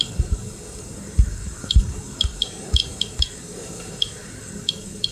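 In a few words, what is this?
Geiger counter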